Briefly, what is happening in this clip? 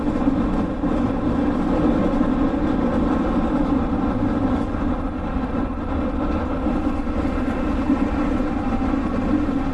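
JR West 221 series electric train running steadily between stations: a continuous mix of wheel-on-rail noise and traction-motor hum, heard from on board.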